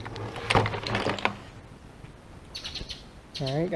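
A sharp knock, then about a second and a half of rustling and clicking handling noise as the camera is moved. After a lull, faint bird chirps come in, and a man's voice begins near the end.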